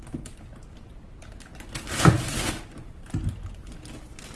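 Thin plastic bag crinkling as raw chicken pieces are put into it: light scattered rustles and clicks, loudest about two seconds in, with a soft bump a little later.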